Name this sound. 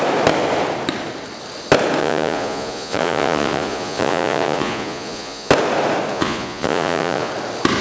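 firework barrage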